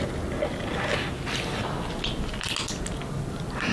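Sticky slime being poured and squeezed by hand, giving faint wet crackles and small clicking pops scattered through, thickest a little past halfway.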